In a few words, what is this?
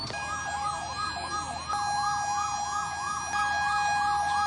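siren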